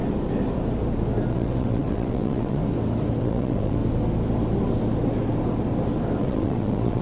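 Steady drone of an electric commuter train standing at the platform, with a low hum underneath.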